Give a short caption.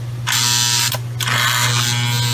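Lionel 2046 O gauge steam locomotive's electric motor buzzing as it starts off slowly up a 3% grade with passenger cars, without wheel slip. It buzzes in two short spells.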